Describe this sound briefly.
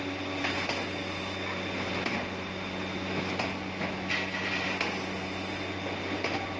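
Woodworking finger-jointing machinery running: a steady motor hum and whir with scattered knocks and clatter of wood pieces moving through the line.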